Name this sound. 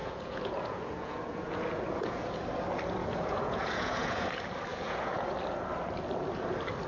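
wind and water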